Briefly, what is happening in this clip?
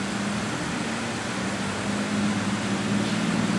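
Audi A7's engine idling at a standstill.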